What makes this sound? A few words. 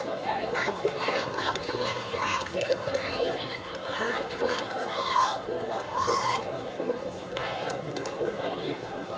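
crowd cheering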